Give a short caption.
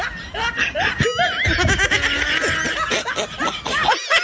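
Laughter from several overlapping voices, in quick runs that bend up and down in pitch.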